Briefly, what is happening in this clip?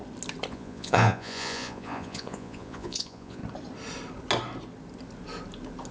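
Close-up eating sounds: instant noodles slurped in several hissing pulls, with wet mouth sounds and the clicks and scrapes of a wooden spoon and fork on a plate.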